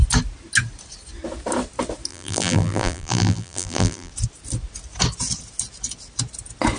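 A small paintbrush scrubbing miniatures in a plastic ultrasonic-cleaner basket, working loosened paint off them: faint, irregular scratches and light clicks of bristles and plastic.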